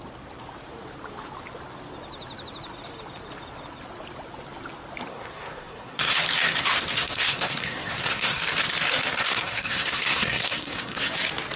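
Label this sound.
baking paper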